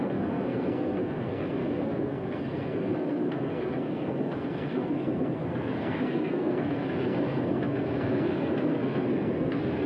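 Freight train rolling by, its wheels steadily clattering over the rail joints.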